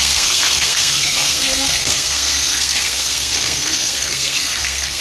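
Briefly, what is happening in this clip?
Fish-roe fritter deep-frying in hot oil in a steel kadai: a steady sizzling hiss, with a couple of sharper pops.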